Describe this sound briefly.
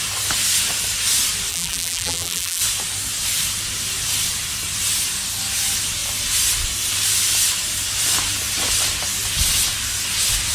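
Compressed air hissing steadily from a spray-repair air gun during bumper refinishing.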